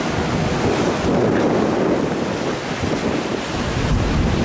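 Wind buffeting the microphone over the steady rush of rough, choppy sea and breaking wake water.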